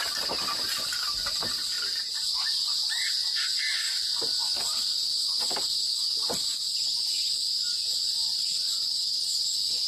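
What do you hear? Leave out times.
Insects, crickets by the tags, chirring in a steady high-pitched chorus.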